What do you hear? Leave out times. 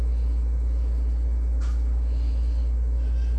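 A steady low rumble of background noise that holds at an even level, with no other clear sound.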